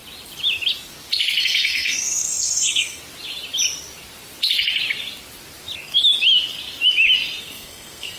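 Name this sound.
songbird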